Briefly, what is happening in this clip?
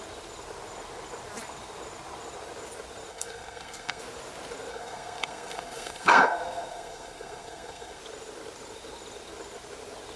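Bushbuck alarm barks.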